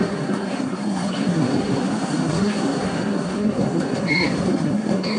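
Interior running noise of a route bus driving at moderate speed: a steady low engine and road rumble. Near the end come two short high beeps about a second apart.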